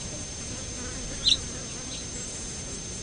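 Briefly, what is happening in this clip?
Insects buzzing.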